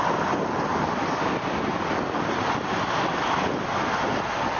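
Steady wind rushing over the microphone, mixed with the hum of highway traffic going by.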